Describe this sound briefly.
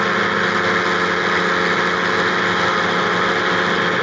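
Two-stroke twin-cylinder Rotax 582 engine of a Buckeye powered parachute running steadily, its pitch holding level.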